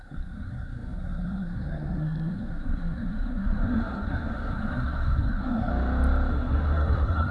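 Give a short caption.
Chevrolet 5.3-litre LS V8 of a swapped 1987 Oldsmobile Cutlass, heard from inside the cabin while driving.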